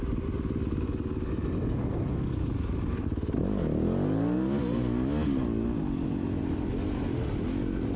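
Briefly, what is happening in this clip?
Dirt bike engine running while riding, its pitch rising and falling again and again as the throttle opens and closes.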